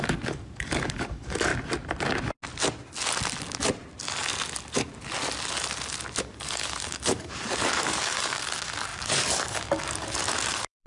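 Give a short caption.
Slime being squeezed, stretched and peeled by hand: a dense run of sticky clicks, pops and squelches.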